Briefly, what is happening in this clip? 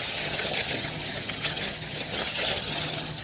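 Soft rustling of leaves and soil with scattered light clicks and scrapes as gloved hands work around the base of a newly planted hydrangea. A faint low steady hum runs underneath through most of it.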